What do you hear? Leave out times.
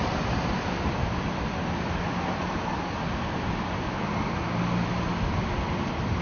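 Steady city street traffic noise from passing cars.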